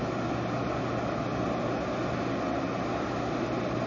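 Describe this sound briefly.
Marine diesel engine drone from the tug escorting the container ship, a steady low hum under a wash of noise.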